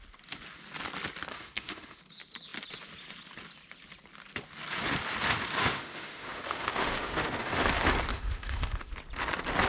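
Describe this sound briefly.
A green plastic tarpaulin and a large clear plastic sheet crinkling and rustling with sharp crackles as they are lifted, shaken out and spread into a pit.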